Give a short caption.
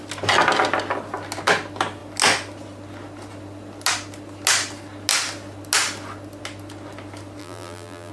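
Plastic snap-fit latches of a Samsung NP300V5A laptop case clicking into place as the two halves are pressed together by hand.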